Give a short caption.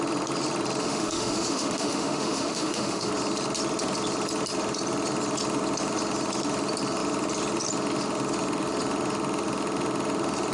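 Steady whirring hum of a film projector running.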